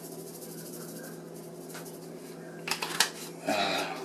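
Hand-twisted pepper grinder crunching black peppercorns over a bowl of meat: faint fine ticking at first, then a few clicks and a louder rasping grind near the end, over a low steady hum.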